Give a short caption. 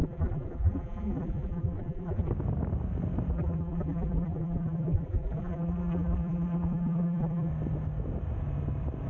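Yamaha MT motorcycle engine and exhaust heard from the rider's seat while cruising, holding a fairly steady pitch with small changes.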